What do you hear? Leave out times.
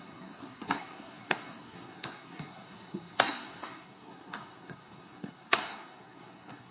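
Wooden rolling pins and hands knocking on a stainless steel worktable while pastry dough is rolled: about ten sharp knocks at irregular intervals, each with a short metallic ring.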